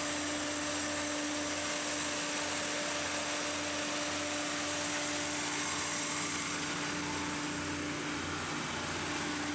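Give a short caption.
Cummins QSB7-G3 six-cylinder diesel engine of a 100 kW generator set running at constant governed speed: a steady engine drone with a thin high whine over it.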